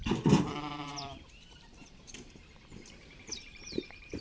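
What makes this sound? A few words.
sheep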